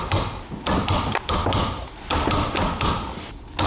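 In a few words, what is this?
ratchet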